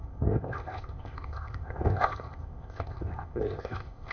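Kayak paddle blades dipping and splashing in river water, stroke after stroke about once a second, over a low rumble.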